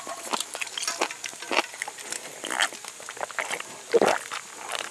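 Close-up chewing of grilled chicken knee cartilage, with many small, irregular crunches and wet mouth clicks.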